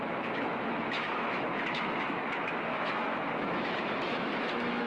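Car assembly-plant din: steady machinery noise with scattered sharp metallic clanks and clicks from the work on the line.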